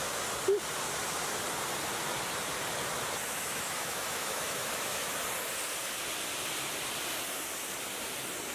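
Waterfall and creek water rushing in a steady roar, with one short sharp sound about half a second in.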